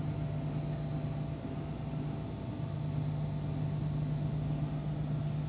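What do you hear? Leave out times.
HDPE bottle blow molding machine running.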